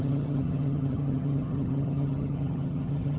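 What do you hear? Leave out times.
Light single-engine propeller plane's engine and propeller at takeoff power, a steady loud drone heard from inside the cockpit through the takeoff roll, lift-off and initial climb.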